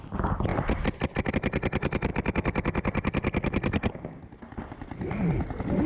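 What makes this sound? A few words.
paintball marker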